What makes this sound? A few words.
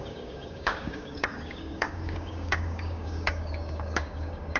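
knocking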